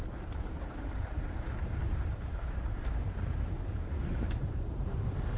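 Wind rumbling on a moving skier's camera microphone, mixed with the steady hiss and scrape of skis gliding over groomed snow, with a couple of brief sharp ticks midway.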